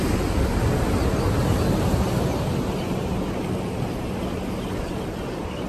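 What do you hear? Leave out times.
Steady outdoor noise of wind and ocean surf, with a faint steady low hum underneath.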